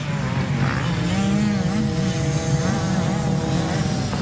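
Motocross motorcycle engines running on the track, revving with the pitch rising and falling. A steadier drone joins about a second in and drops out near the end.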